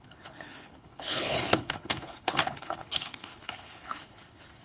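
Paper trimmer's blade slid along its rail, cutting through a strip of cardstock in one stroke of under a second, followed by several light clicks and taps as the card and trimmer are handled.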